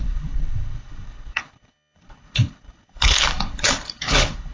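Trading cards being handled: a faint click, then a few short rustles and one sharp click near the end as the stack is squared up and set down.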